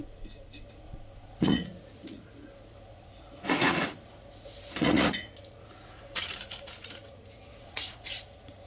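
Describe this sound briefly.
Hands handling decorating material in a large glass vase: rustling, light clicks and clinks of small objects against glass and the table.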